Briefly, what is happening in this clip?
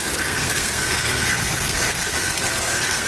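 Heavy rain falling steadily, with water streaming off the porch roof edge in runoff; a steady high-pitched tone sits underneath the rain.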